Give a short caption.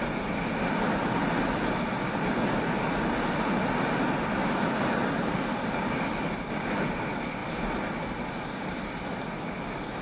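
Steady scraping rush of a board or skis sliding over packed, groomed snow on a downhill run, swelling and easing with the turns, with wind rushing over the microphone.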